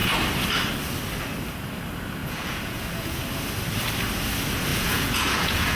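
Low steady rumble with faint rustling as an N95 respirator is handled and its elastic straps are pulled over the head, with a louder rustle near the end as the mask is settled on the face.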